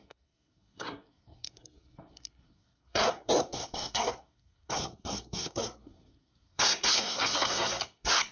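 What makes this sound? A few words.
air blow gun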